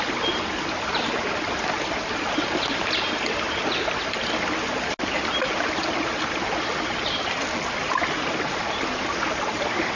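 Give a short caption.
Shallow stream trickling over rocks.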